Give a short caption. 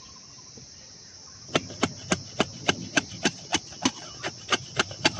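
Steady high chirring of insects, crickets or similar.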